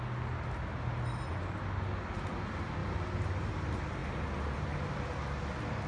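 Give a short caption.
Steady low rumble of outdoor background noise, like distant traffic or machinery.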